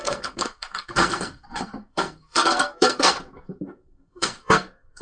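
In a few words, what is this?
plastic packaging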